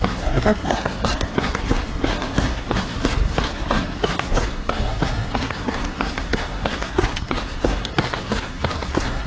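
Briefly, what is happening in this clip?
A runner's footsteps on an asphalt promenade: a steady, quick, even rhythm of footfalls.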